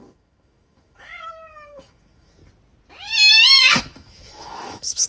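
Cat meowing: a faint drawn-out meow falling in pitch, then a louder wavering meow about three seconds in. A sudden loud noise breaks in right at the end.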